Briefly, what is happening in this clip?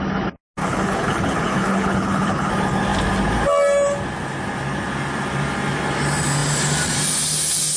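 Melbourne suburban electric train pulling out of a station platform.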